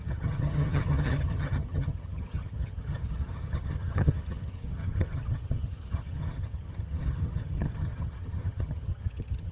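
Wind buffeting an action camera's microphone, making irregular low thumps, with scattered short clicks from handling the rod and reel while a fish is played.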